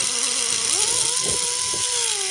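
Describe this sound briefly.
A small handheld abrasive cut-off wheel cutting through a steel bolt: a steady, loud, high grinding hiss, with the motor's pitch wavering as the wheel loads and unloads.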